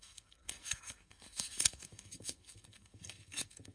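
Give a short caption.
Pokémon trading cards handled in the hands.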